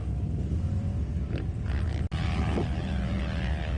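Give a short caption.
Off-road vehicle engines running in a steady low drone.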